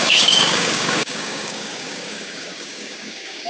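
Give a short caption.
Birds calling.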